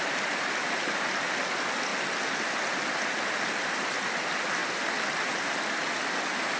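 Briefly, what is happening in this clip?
River water running: a steady, even rush of flowing water.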